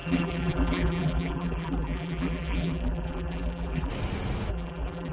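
Wind buffeting the microphone of a camera moving with a group of cyclists, a steady low rumble with no speech. A brief high ring sounds at the very start.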